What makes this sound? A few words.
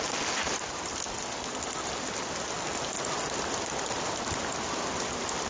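rain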